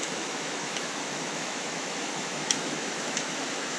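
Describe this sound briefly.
Steady rush of flowing water, with a few faint clicks and taps scattered through.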